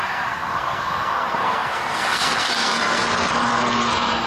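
Renault Zoe electric car pulling away almost silently, with no engine sound. There is a swell of tyre noise on the road about halfway through, then a steady low hum as it drives off, over a constant background hiss.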